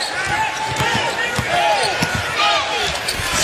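Basketball dribbled on a hardwood court, with sneakers squeaking in short chirps over the steady noise of the arena crowd.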